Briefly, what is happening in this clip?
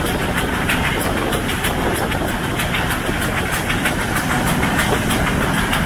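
1906 StEG-built 0-8-0 steam locomotive 414.096 running at speed, heard close by: a steady rush of wheels on rail with a fast, regular beat.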